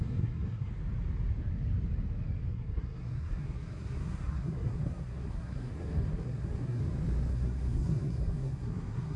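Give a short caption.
Motor vehicle traffic running steadily.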